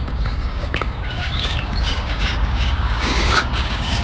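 Steady low outdoor rumble of wind and road traffic, with a few faint short high-pitched sounds, the clearest a little after three seconds in.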